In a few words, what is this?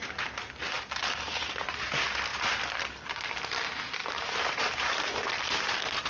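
plastic bags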